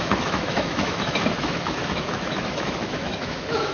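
Applause from a large audience, a dense continuous patter of clapping that begins just as the speaker finishes a point and thins out near the end.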